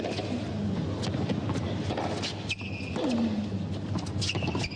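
Tennis rally on a hard court: the ball is struck by rackets and bounces with sharp knocks. Short, high shoe squeaks on the court and a player's grunt falling in pitch come between the shots.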